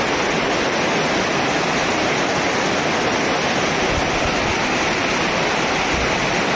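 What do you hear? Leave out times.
River water rushing, a steady, even noise.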